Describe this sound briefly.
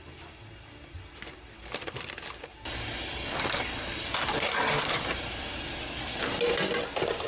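Parchment paper crinkling and rustling as cookies are settled into a metal cake tin.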